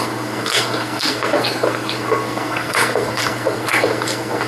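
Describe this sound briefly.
Close-up chewing of a mouthful of rice in black bean sauce: wet smacks and clicks at irregular intervals.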